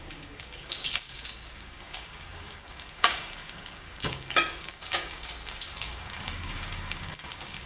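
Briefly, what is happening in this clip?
Puris for pani puri frying in hot oil in a kadhai.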